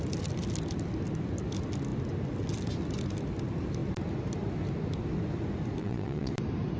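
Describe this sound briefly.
Steady airliner cabin noise: the even, loud rumble of the jet engines and airflow.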